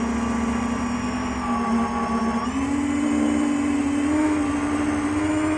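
Quadcopter's four brushless motors (iFlight XING 2814 1100KV) with 10-inch three-blade props whining steadily in flight, picked up by the drone's onboard recorder. About three seconds in, the pitch steps up as the throttle is raised.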